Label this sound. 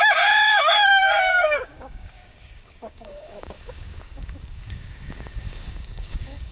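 rooster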